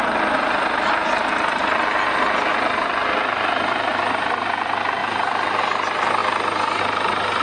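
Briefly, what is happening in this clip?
Jet engines of a Boeing VC-25A (Air Force One, a four-engine 747) running at taxi power as it rolls past: a steady, loud whine and rumble with tones that slowly shift in pitch.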